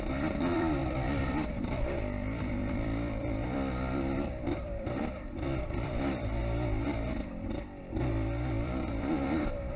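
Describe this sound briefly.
Yamaha IT 200 two-stroke single-cylinder dirt bike engine under way off-road, its pitch rising and falling as the throttle is opened and closed.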